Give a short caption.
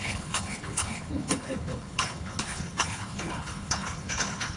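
Teppanyaki chef's metal spatula working egg on a steel griddle over a steady sizzle of frying.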